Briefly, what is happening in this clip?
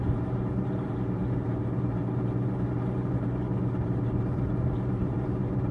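A steady, low mechanical hum of a motor or engine running at constant speed, with no change in pitch or level.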